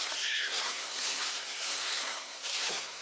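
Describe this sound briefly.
Rustling and crackling of a woven palm-leaf basket bag as it is drawn out of a fabric dust bag and handled, in several separate rustles.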